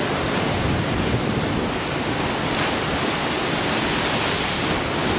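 Steady rushing of river water cascading over rocks into a pool.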